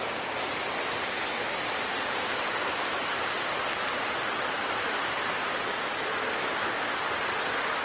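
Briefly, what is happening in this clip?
Heavy typhoon rain pouring steadily on roofs and a wet concrete yard, an even, unbroken hiss of rain.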